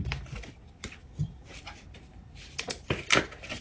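Paper bills and cash envelopes being handled: soft scattered rustles and small clicks, with a cluster of sharper clicks near the end.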